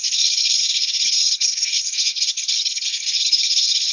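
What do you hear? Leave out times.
Dense, steady high-pitched insect buzz of a forest chorus, with short high calls repeating irregularly over it.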